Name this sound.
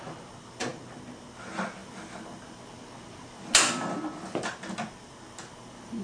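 x-ray equipment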